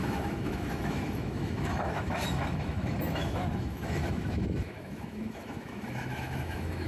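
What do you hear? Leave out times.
Loaded freight cars rolling slowly over a street grade crossing, their steel wheels rumbling and clattering over the rail joints.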